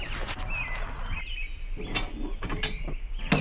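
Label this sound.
cow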